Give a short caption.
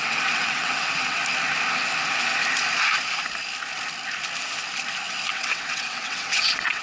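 Mountain bike rolling fast down a dirt forest trail: steady tyre and riding noise with frequent sharp rattles and knocks from the bike as it goes over bumps and roots.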